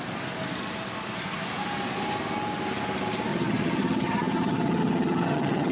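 A motor vehicle's engine passing close by. It grows louder over several seconds, is loudest about four and a half to five and a half seconds in, then fades.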